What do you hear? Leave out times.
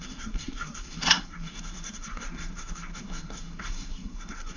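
Kelp Green Prismacolor Premier coloured pencil shading on colouring-book paper: a steady run of quick, small scratching strokes.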